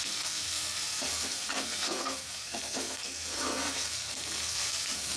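Sliced onions sizzling in hot mustard oil in a kadai, stirred with a metal spatula that scrapes across the pan several times.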